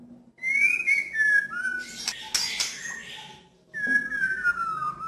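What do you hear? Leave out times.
White-rumped shama singing in its loud 'nembak' style: bursts of clear whistled phrases and rapid rising and falling trills mixed with rough, harsh notes, in several bursts with short pauses between them.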